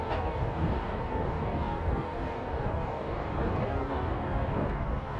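Motorcycle riding at a steady road speed: a steady engine note that eases down slightly about four seconds in, over a low wind and road rumble.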